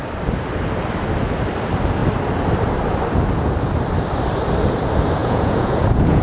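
Ocean surf breaking and washing up a sandy beach, with wind buffeting the microphone. One wash of foam hisses louder a little past the middle.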